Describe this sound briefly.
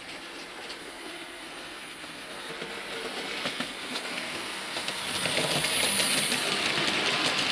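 OO gauge Dapol LSWR B4 model tank engine and its wagons running along model railway track: wheels clicking over the rail joints with a low motor hum.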